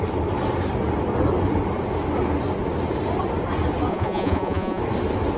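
MTR Island Line M-Train (Metro-Cammell EMU) running at speed in the underground tunnel, heard from inside the carriage: a steady, loud rumble of wheels on rail and traction gear.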